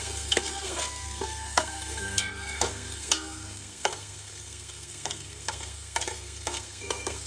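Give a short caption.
Diced carrots and green beans sizzling as they fry in oil in a steel pot, while a metal spoon stirs them, scraping and clacking against the pot in irregular sharp clicks.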